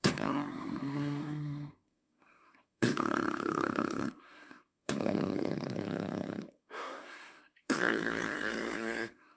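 Inhaled sub-bass (808) lip roll by a beatboxer: five separate sustained, pitched lip-roll notes of about a second and a half each, each starting with a sharp hit, with short gaps between them.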